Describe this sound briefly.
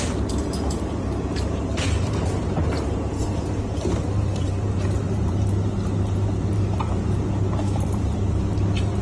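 German shepherd eating chunks of raw meat from a glass bowl.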